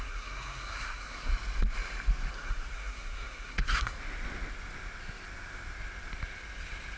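A sailboat moving under sail, with water hissing along the hull and a steady low wind rumble. Two sharp knocks come about one and a half and three and a half seconds in.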